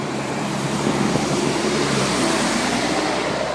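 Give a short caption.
Double-decker bus's diesel engine and tyres as it drives past.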